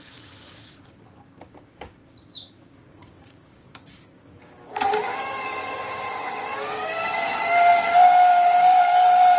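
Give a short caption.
KitchenAid stand mixer motor driving its food grinder attachment. After a few faint clicks.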